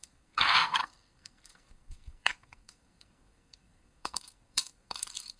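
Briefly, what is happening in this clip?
Clear plastic compartment cases of nail rhinestones and metal nail parts being handled and set down: many sharp plastic clicks and taps, with a few louder rattles of the small pieces.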